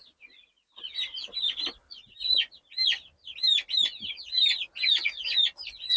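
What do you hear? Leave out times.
Four-week-old chicks peeping: short, high peeps, mostly falling in pitch.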